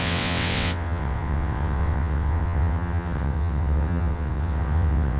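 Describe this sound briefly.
Low, steady rumble of a truck's diesel engine heard from inside the cab.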